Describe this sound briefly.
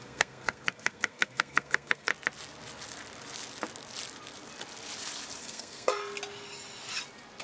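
Knife slicing a banana on a cutting board.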